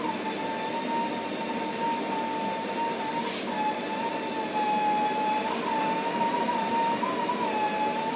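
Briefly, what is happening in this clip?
Vacuum cleaner motor running with a steady whine while it sucks bees out of a nest, its pitch bumping up briefly now and then.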